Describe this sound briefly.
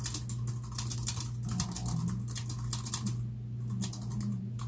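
Typing on a computer keyboard.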